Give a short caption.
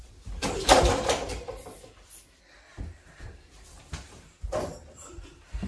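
A mini basketball game played indoors: thuds of feet, bodies and a soft ball on the floor.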